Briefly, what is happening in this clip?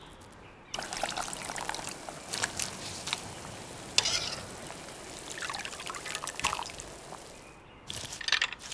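Water pouring and trickling in several separate bursts, with scattered small clicks of kitchen handling.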